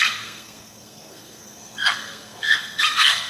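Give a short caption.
Amazon parrot calling.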